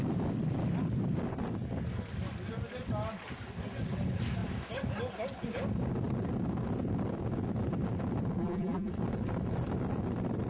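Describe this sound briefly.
Wind buffeting the microphone, a loud, continuous rumble over the sound of open water, with small dips and surges.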